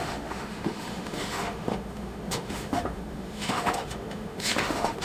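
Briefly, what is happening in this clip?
A spatula stirring a heap of granulated sugar into thick cranberry jam in a heavy pot, with scattered scrapes and light knocks against the pot's sides.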